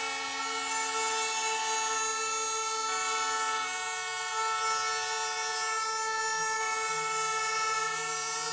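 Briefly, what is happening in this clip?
Several plastic horns blown together in long, overlapping held notes at different pitches, some dropping out and coming back in.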